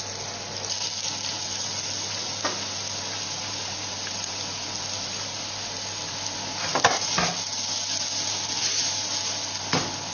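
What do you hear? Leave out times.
Potato chips deep-frying in a pan of hot oil: a steady, loud sizzle. A metal slotted spoon knocks against the pan a few times.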